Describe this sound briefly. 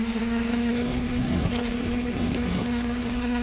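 Steady buzzing hum of a DJI Flame Wheel F450 quadcopter's motors and propellers in flight, picked up by the camera on its own gimbal.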